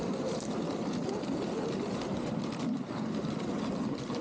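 A wooden dog sled's runners gliding over a packed snow trail behind a husky team, a steady scraping noise with a couple of small knocks.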